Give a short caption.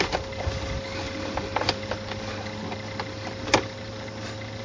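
Scattered small metallic clicks and clinks, about ten over the stretch, of a wrench and cable lug working a lead-acid battery terminal bolt as a connection is tightened. A faint steady hum runs underneath.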